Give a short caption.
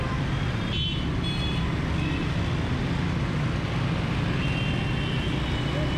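Motorcycle engines idling in stopped traffic, a steady low hum, with short horn toots from other vehicles now and then.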